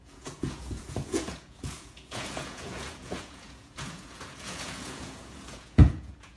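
Cardboard box flaps and a plastic-wrapped backpack rustling as the bag is pulled out of a shipping box, then two heavy thumps near the end as the box is swung away and the bag is set down.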